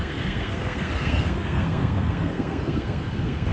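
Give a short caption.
Sea wind buffeting the microphone in an uneven low rumble, over a steady hiss of street traffic.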